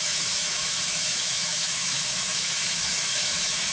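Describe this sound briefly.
Steady hiss of steam from a standing ex-Great Western steam locomotive.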